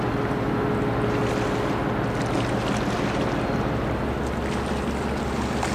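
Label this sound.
ship engine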